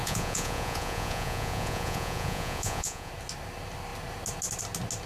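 Push buttons on a Victron CCGX monitor clicking as they are pressed to step through its menus: irregular sharp clicks, a few about half a second in, two near the middle and a quick run of about six near the end.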